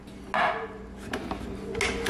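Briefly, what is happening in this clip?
Electric food processor running, its blade chopping diced onions and jalapeños.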